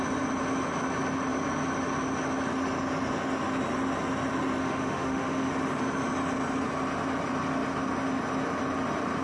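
Axelson engine lathe running steadily under power, turning a long steel shaft, with a steady low hum and a fainter high whine that fades and returns.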